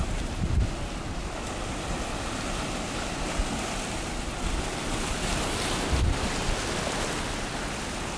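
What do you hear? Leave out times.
Small waves washing and foaming over rocks in shallow surf, a steady rush of water, with wind noise on the microphone.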